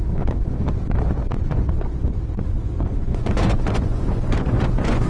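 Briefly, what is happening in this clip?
Wind buffeting the microphone from a vehicle moving at speed, a loud steady low rumble broken by frequent short crackling gusts.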